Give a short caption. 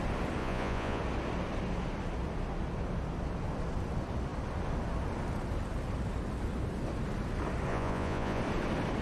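Distant ocean waves washing onto a sandy beach, with three wave swells rising and falling over a steady low rumble of wind.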